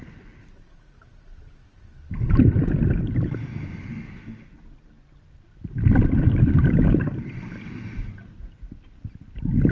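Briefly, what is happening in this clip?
A snorkeler breathing through a snorkel, heard underwater.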